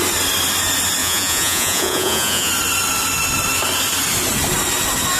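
Automatic capacitor assembly machine running: a steady mechanical whir and hiss with faint steady tones over a low hum, and one sharp click near the end.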